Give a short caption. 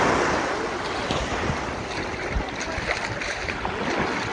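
Small waves breaking and washing over the edges of a sandbank.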